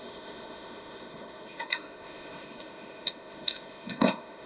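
About five small, sparse clicks of the plastic parts of an HO scale model locomotive being handled and worked apart by hand, the loudest near the end.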